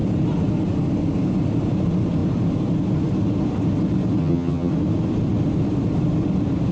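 Cabin noise of a Boeing 777-200 in cruise, heard beside the wing: the jet engines and the rushing airflow make a loud, steady, deep hum with no change in pitch.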